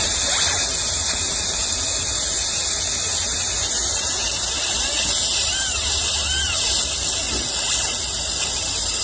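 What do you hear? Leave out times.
Fiber laser marking machine engraving metal.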